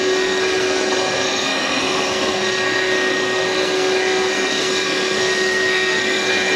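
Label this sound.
carpet cleaner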